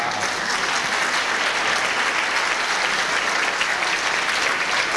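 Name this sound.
applause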